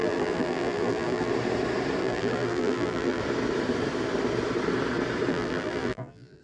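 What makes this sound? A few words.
machine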